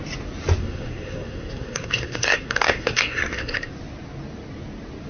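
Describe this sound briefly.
Thin plastic candy-kit tray crinkling as it is bent and scraped with a small plastic spoon to get the ketchup gel out.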